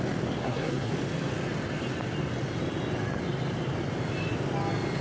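Steady low rumble of motor traffic and a running engine, heard while riding along a busy city street.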